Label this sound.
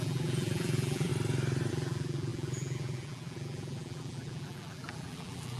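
vehicle engine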